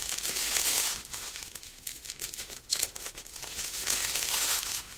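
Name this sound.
card pack wrapper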